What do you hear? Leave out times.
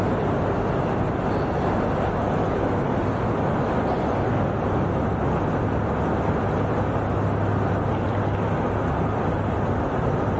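Steady background noise of vehicle engines running.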